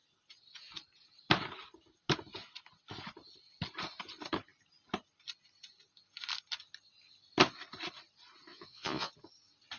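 Hands salting raw fish in a large basin: a plastic salt packet crinkling and being shaken, and fish and hands rubbing and knocking against the basin. The noises come in irregular short bursts, with two sharper knocks, one about a second in and one near the end.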